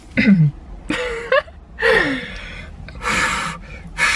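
A person's non-speech vocal sounds: a few short gliding exclamations, then a run of sharp, gasping breaths about a second apart.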